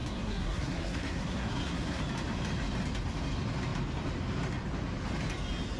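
Freight train's empty intermodal well cars rolling past with a steady rumble, their steel wheels clicking over the rail joints.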